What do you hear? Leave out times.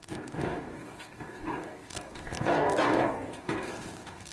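Left-cut aviation snips cutting sheet metal along a line: a string of short clicks and snips from the blades as a strip of scrap curls off.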